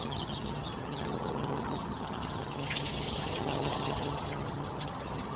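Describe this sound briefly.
Water from a hose spraying and splashing onto a car body in several spells of hiss, over a steady low background rumble.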